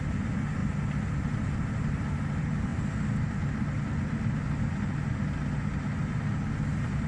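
John Deere combine's diesel engine idling with a steady, low rumble.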